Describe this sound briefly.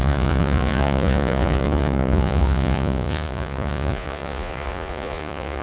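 Wind buffeting the microphone on a moving boat, over the rush of the sea and the boat's engine, with passengers' voices in the background.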